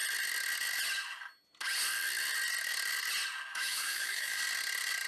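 National EZT501 12 V cordless circular saw spinning its 135 mm blade free at full speed, a loud steady high whine. It cuts out about one and a half seconds in, the blade stopping quickly on its brake, and is triggered again, with a short dip near the middle; the saw runs strongly.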